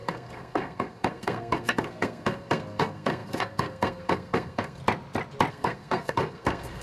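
A kitchen knife chopping fresh young bamboo shoots on a wooden cutting board, in quick, even strokes of about four a second.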